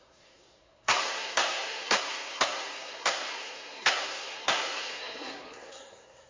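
Handgun fired seven times in quick succession, about half a second to three-quarters of a second apart, each shot echoing in an indoor range; the reverberation dies away over about two seconds after the last shot.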